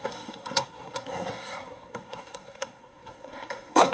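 Light, irregular clicks and taps of a metal wrench and small parts being handled as a brake master cylinder is worked free of its mounting, with a sharper knock near the end.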